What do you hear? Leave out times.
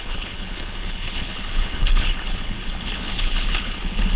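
ATV engine running at low revs while the quad rolls over dry leaf litter and twigs, the tyres crunching and the cargo box and rack rattling. Knocks come as it goes over bumps.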